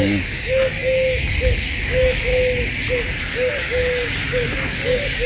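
Pigeon cooing: a steady run of short coos, each held at one pitch, about one a second, over a steady background hiss.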